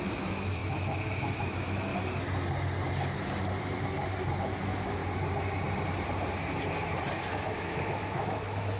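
Yamanote Line E235-series electric train accelerating away from the platform. Its traction motors whine, rising in pitch as it gathers speed, over a steady low rumble of wheels on rail.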